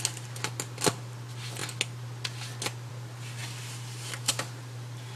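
Hairbrush drawn through long wet hair close to the microphone: soft, irregular crisp strokes and clicks, about ten over the few seconds, over a steady low hum.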